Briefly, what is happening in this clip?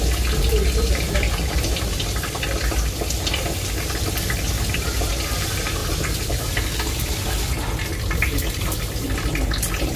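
Knife working pickled cucumbers on a stainless steel tray, with scattered faint clicks of the blade on the metal over a steady background noise.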